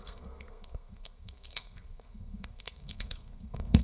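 Close-miked wet mouth sounds: spitty lip and tongue clicks and smacks as fingertips are licked at the lips, with a louder pop near the end.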